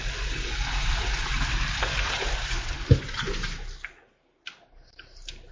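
Dacia Duster SUV driving through wet mud: steady tyre and splash noise over a low engine rumble. It cuts off abruptly about three and a half seconds in, followed by a few faint clicks.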